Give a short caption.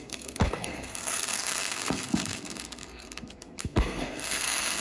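A 16-shot 500 g consumer fireworks cake (Pyro Demon Creeping Death) firing shot after shot.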